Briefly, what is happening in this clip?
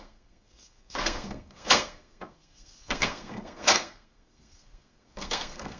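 Doorknobs being grabbed and turned.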